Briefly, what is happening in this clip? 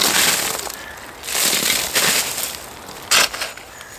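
Steel shovel scraping up soil and tipping it into a pit of hot coals to bury it.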